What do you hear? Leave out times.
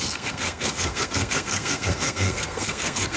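A hand saw cutting through a green sweet chestnut shoot close to the trunk, in a run of quick, even back-and-forth strokes.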